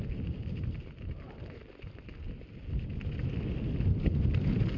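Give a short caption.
Wind buffeting the microphone of a rider-mounted camera on a fast mountain-bike descent, with the tyres crunching and crackling over a stony dirt trail.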